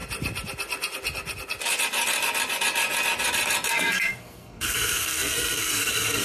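Small hacksaw cutting aluminium angle with rhythmic back-and-forth strokes, ending in a louder ringing scrape about three and a half seconds in. Then a cordless drill runs steadily for about two seconds, boring through the aluminium frame, and cuts off suddenly.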